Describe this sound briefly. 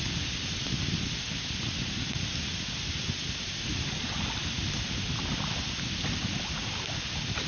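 Steady hiss of rain falling.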